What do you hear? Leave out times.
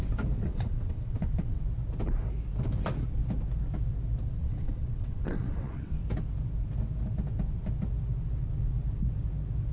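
Schweizer SGS 2-33 glider on its takeoff roll behind a tow plane: a steady low rumble from the wheel running over the runway, with the airframe and canopy rattling and knocking.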